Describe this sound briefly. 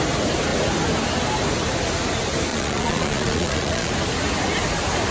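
Steady wash of ambient noise in a crowded glass-roofed hall: the murmur of many people talking blended with running fountain water.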